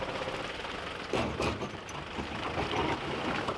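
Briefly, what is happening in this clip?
4x4 engines crawling over a rocky off-road step.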